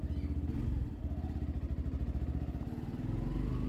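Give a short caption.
Motorcycle engine running as the bike is ridden, with a steady, rapid pulsing from the exhaust.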